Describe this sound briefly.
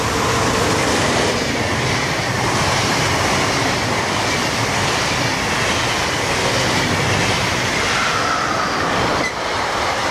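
Two trains pass in turn on an electrified main line.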